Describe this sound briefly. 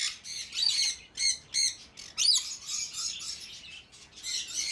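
A flock of caged budgerigars and other small parrots calling over one another: a dense, unbroken run of short, high squawks and chirps.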